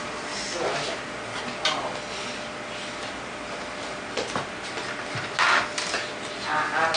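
Handling noise from a plastic Lite Brite board on a wooden desk: scattered light clicks and taps, with one sharp knock a little past five seconds in as the board is set down.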